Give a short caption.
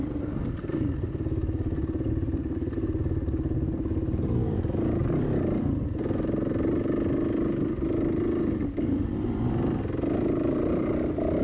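Dirt bike engine revving up and down as it is ridden along a rough trail, its pitch rising and falling with the throttle and dropping off briefly several times, over a low rumble and some rattling.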